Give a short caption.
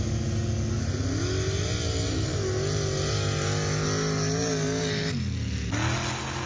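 Race trucks' engines revving hard at full throttle down a mud drag strip, the pitch climbing and dropping repeatedly through the run.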